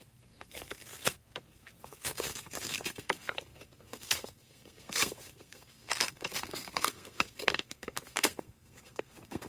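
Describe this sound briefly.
A paper mailing envelope being torn open by hand.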